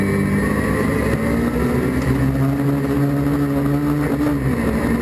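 Autograss racing car's engine heard from inside the cockpit, running at fairly steady raised revs, lifting a little about one and a half seconds in and dropping back near the end.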